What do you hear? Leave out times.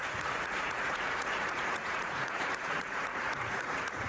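Audience applauding, beginning just after the speaker's last words and holding as a steady, dense clapping.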